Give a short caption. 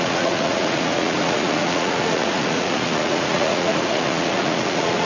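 Swimmers racing butterfly in an indoor pool.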